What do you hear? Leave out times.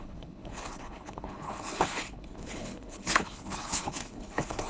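Paper and stationery being handled on a wooden desk: paper rustling and crinkling, with scattered light clicks and taps.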